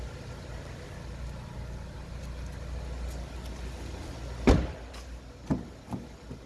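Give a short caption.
Knocks of hands on a 2009 Lacetti's door and interior trim.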